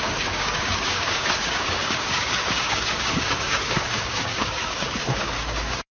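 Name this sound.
water splashing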